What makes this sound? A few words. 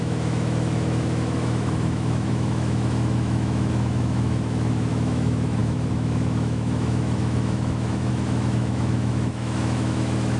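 motorboat engine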